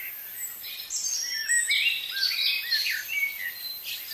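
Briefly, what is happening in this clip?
Birds chirping and singing, many quick overlapping calls with a few brief lulls, over a faint steady high hiss.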